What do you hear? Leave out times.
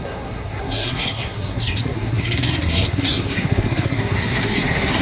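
A colony of budgerigars chattering, with short high chirps and warbling over a steady low hum.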